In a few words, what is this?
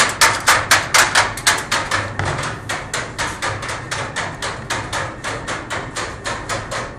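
windmill machinery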